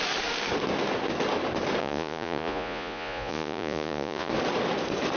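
Aerial fireworks bursting overhead: a dense run of bangs, pops and crackles, easing briefly about two and a half seconds in before starting up again.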